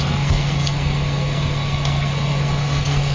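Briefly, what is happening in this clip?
A steady low hum, with a few faint clicks and scrapes as a thin plastic opening card is worked along the seam of a Vivo V21 5G's back cover to pry it loose from the frame.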